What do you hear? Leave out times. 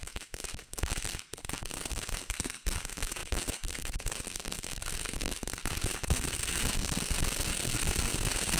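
Thousands of Black Cat firecrackers going off in a chain.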